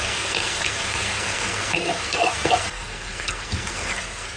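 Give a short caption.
Spaghetti and pancetta sizzling in a stainless steel frying pan as the egg and parmesan mixture is tossed through with chopsticks, which click and scrape against the pan.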